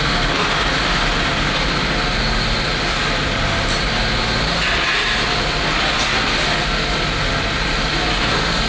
太麻里街74-78號, Tavualje St., Taimali Township - Construction sound
Construction sound, Demolition of the house, Small town street
Binaural recordings, Sony PCM D100+ Soundman OKM II